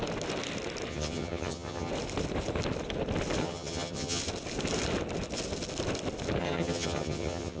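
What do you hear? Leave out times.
Gusting wind buffeting the camcorder's microphone in a snowstorm, rising and falling in swells, with steps crunching through deep snow.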